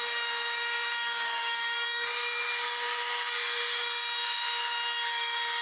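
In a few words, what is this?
router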